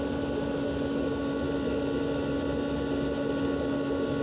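Planar (Autoterm) 2D diesel air heater running lit on its first test fire: a steady whir of its blower fan and burner with a constant hum, likened to a jet engine taking off.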